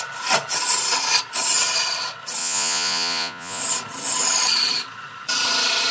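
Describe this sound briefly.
Lathe tool cutting into spinning wood on a woodturning lathe, a rough scraping hiss as shavings fly off.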